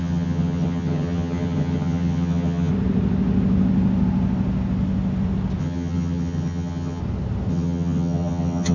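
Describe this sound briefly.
A steady low mechanical hum that slowly swells and eases in loudness.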